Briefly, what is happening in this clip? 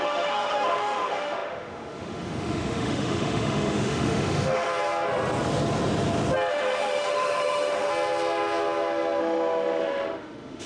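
Diesel freight locomotive's multi-chime air horn sounding a series of blasts as the train approaches.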